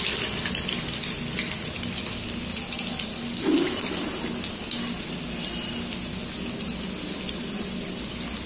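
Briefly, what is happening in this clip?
Urad dal batter balls deep-frying in hot oil: a steady, low sizzle and bubbling, with a few brief louder moments as more batter is dropped in.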